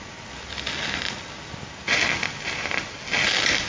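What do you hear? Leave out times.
A pile of wooden matchsticks burning.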